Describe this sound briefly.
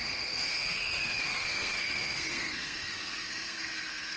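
Darwin FPV CineApe 25 cinewhoop's brushless motors and 63 mm ducted props whining in flight.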